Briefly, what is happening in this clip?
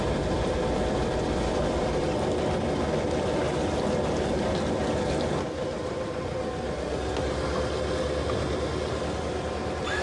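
Sailing yacht's inboard engine running steadily at low speed while manoeuvring.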